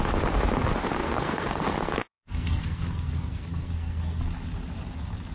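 Rain falling, dense with many small drop hits. About two seconds in it cuts out for an instant, then carries on softer and steadier.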